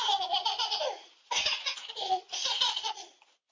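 Toddler laughing hard in three bursts, each starting high and falling in pitch.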